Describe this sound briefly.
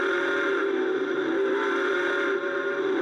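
Sound system of a Lionel Southern Pacific AC-9 2-8-8-4 O gauge model locomotive blowing its steam whistle.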